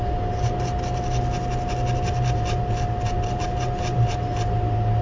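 A small bristle brush scrubbing across a laptop logic board in quick scratchy strokes, about six a second, that stop shortly before the end.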